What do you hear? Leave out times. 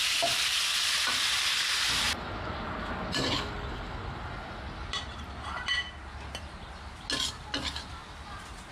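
A stir-fry of minced meat and century eggs sizzling in a metal wok while a metal spatula scrapes and taps the pan.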